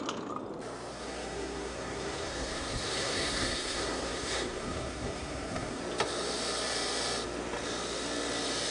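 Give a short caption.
Bench grinder running with its wheel grinding a small steel plate.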